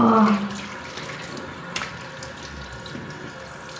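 Tap water running steadily into a bathroom basin over a person's wet, shampooed head. It opens with a short, loud sound that falls in pitch, and there is a single click about two seconds in.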